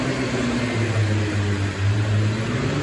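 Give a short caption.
Pulling tractor's engine running at full throttle under heavy load as it drags a weight-transfer sled.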